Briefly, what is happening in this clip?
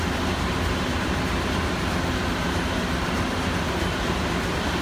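Steady machinery noise of a ship's engine room: a constant low drone with several steady humming tones over it, unchanging throughout.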